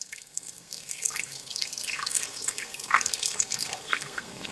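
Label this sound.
water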